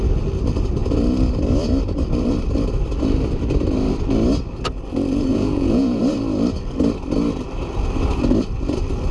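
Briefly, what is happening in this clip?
1996 Kawasaki KX250's single-cylinder two-stroke engine, breathing through an FMF Gnarly expansion pipe, revving up and down over and over as the bike accelerates, shifts and backs off on a dirt track.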